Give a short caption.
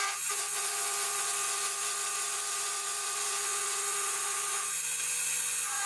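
Milling machine spindle running with an end mill cutting a slot into a metal blank: a steady motor hum and high hiss.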